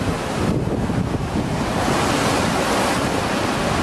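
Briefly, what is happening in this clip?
Heavy surf breaking and washing up the beach in repeated surges, with wind buffeting the microphone.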